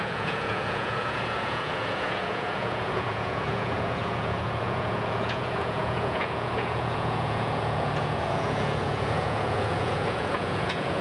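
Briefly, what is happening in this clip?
Heavy truck diesel engines running as trucks pull in.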